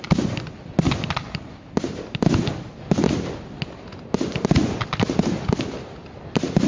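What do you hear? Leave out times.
Fireworks display.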